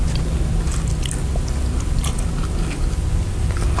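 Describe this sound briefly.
Soft rice paper (bánh tráng phơi sương) and fresh herbs being handled and rolled into a wrap.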